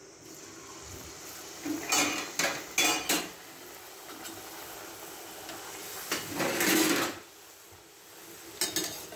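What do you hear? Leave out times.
Steel spoons knocking and scraping against metal cooking pans, a handful of separate clinks, one drawn out like a scrape, over a steady sizzle of puris deep-frying in hot oil.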